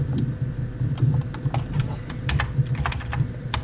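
Computer keyboard being tapped in short, irregular keystrokes, about two to three a second, over a low steady hum.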